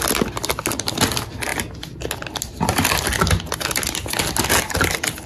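Clear plastic packaging bag crinkling and crackling as fingers handle it, in quick irregular crackles that ease off briefly around the middle.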